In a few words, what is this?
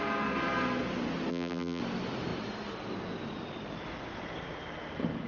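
truck horn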